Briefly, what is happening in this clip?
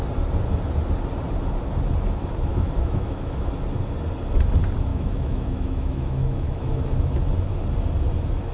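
Steady low road and tyre rumble heard inside the cabin of a Chrysler Pacifica Hybrid minivan driving along a city street.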